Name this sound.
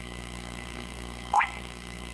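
audio feed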